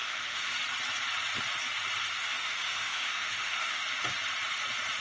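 Pork spare ribs sizzling in a frying pan: a steady hiss with a few faint ticks.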